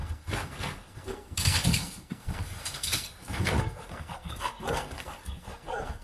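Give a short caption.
Dog barking repeatedly in short bursts, a frightened dog barking at a doll it is afraid of.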